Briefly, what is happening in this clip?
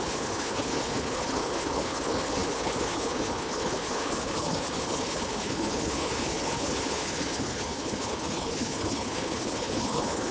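Wheat threshing machine running steadily and loudly while threshed grain pours from its outlet chute into a steel basin.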